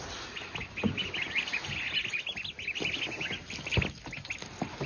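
Twelve-day-old ducklings peeping, many short high peeps overlapping in a fast, unbroken chatter, with a couple of soft knocks about a second in and near the end.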